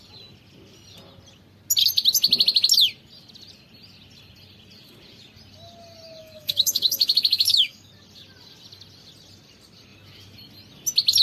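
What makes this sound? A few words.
goldfinch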